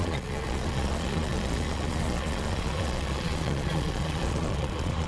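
Engine drone and tyre noise of a Mahindra XUV SUV driving on a paved road, heard inside the cabin: a steady low hum with even road hiss.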